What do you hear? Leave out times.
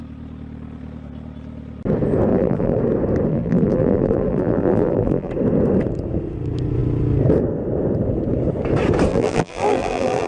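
Motorcycle engine running steadily.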